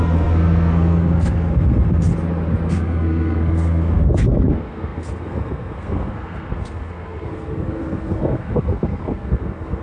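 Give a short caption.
Steady low engine drone that holds level without rising.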